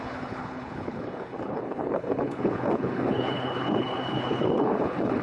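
Wind buffeting the microphone over the steady hum of a stopped TRA EMU800 electric commuter train standing with its doors open. A single steady high tone sounds for about a second and a half in the middle.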